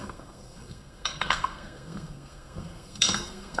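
Wooden spoon stirring fruit-filled sangria in a glass pitcher, knocking and clinking against the glass in two short spells, about a second in and again near the end.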